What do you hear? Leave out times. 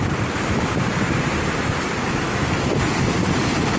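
Ocean surf breaking and washing up a sandy beach, a steady rush of waves, with wind buffeting the microphone.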